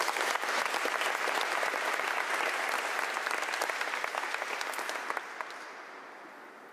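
Audience applauding: the clapping starts suddenly, stays strong for about five and a half seconds, then thins out and fades away.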